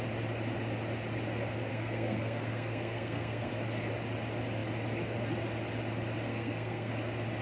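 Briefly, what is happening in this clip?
Steady low mechanical hum with an even rush of air behind it, like a building's ventilation running, unchanging throughout.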